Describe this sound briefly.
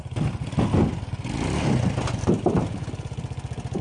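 Honda TLR trials motorcycle's single-cylinder four-stroke engine running at low revs with repeated throttle blips as it is ridden along an aluminum jon boat, with a few sharp knocks and clatters from the tyres and frame on the aluminum hull.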